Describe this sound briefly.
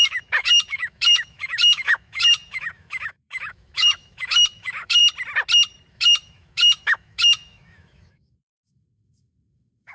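Francolins (teetar) calling.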